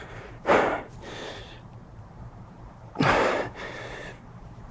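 A man breathing hard from the exertion of pull-ups: two sharp, forceful breaths about two and a half seconds apart, each followed by a softer one.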